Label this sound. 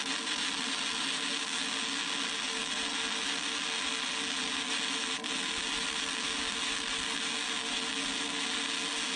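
welder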